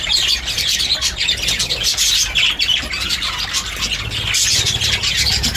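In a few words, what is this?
budgie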